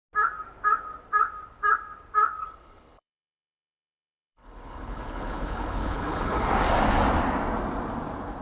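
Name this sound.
crow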